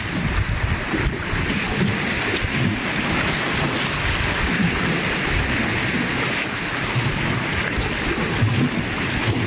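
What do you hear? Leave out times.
Sea waves washing against shoreline rocks, with wind buffeting the microphone in gusts.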